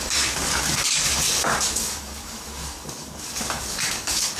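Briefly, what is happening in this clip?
A bullmastiff puppy and a Staffordshire bull terrier–schnauzer cross play-fighting: irregular scuffling and sharp clicks of claws scrabbling on a wooden floor, with the odd short dog sound.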